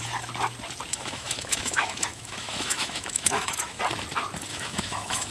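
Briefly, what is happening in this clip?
Two dogs play-wrestling.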